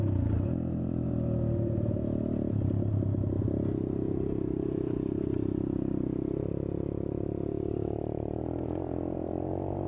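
Chinese dirt bike engine running under way. Its pitch drops about half a second in, then climbs steadily over the last few seconds as the bike accelerates.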